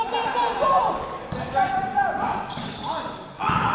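A basketball bouncing on a hardwood sports-hall floor during play, with people's voices calling across the hall.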